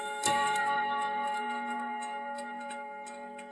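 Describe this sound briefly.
Garrard mantel clock striking the hour.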